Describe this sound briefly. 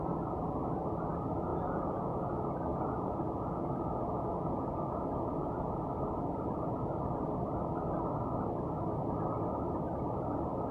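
Steady, muffled low mechanical rumble, like a motor running, unchanging throughout.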